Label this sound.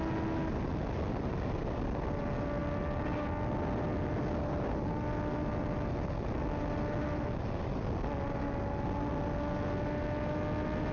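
motorcycle engine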